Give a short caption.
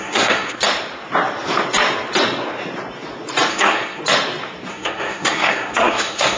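Chess pieces clicking down on a board and a chess clock's buttons being hit, a quick irregular run of sharp knocks, often in close pairs.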